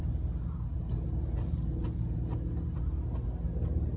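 A steady, high-pitched insect chorus, one continuous trill, with a few faint chewing clicks.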